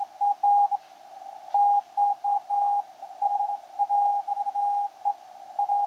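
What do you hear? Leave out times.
Morse code (CW) received on the 40-metre amateur band through a web software-defined radio in narrow CW mode: a single steady beeping tone keyed on and off in dots and dashes, over faint filtered hiss.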